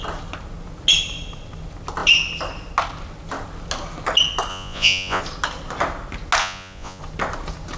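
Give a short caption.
Table tennis ball being hit back and forth: sharp, irregular clicks of the celluloid ball off the bats and bounces on the table, several with a brief ringing ping, a few hits much louder than the rest.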